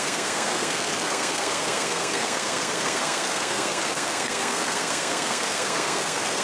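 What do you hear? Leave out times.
Steady rain falling over open fields and trees: an even, unbroken hiss of drops.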